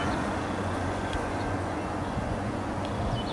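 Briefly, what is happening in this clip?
Distant GE diesel locomotives of an approaching freight train, a steady low engine hum and rumble.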